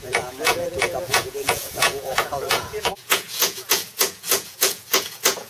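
Rapid, evenly spaced knocking, about three strokes a second, with voices chattering faintly through the first half.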